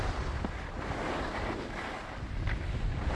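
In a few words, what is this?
skiing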